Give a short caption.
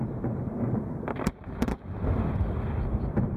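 Fireworks display: aerial shells bursting, heard as a continuous rolling rumble of booms.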